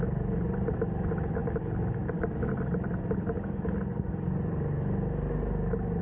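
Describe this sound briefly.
TVS XL100 moped's single-cylinder four-stroke engine running while riding, a steady rumble mixed with road noise.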